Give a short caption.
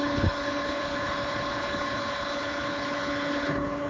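A machine running with a steady hum and whine.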